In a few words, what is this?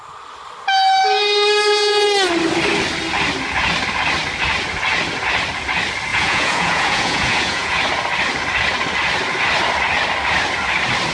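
train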